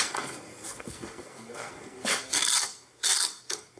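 Metal hand tools clattering on a workbench, then, about halfway through, a steel file rasping in short strokes across an annealed quarter-inch steel spindle held in a vice. The file bites, a sign the steel is now soft enough to file and thread.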